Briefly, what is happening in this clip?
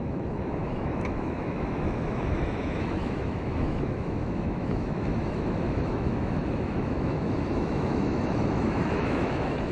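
Heavy sea surf breaking and washing over a rocky reef shelf, swelling louder with each set of waves, with wind buffeting the microphone.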